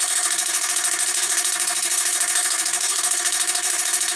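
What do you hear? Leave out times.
Start-up of a small gas turbine APU on a test stand.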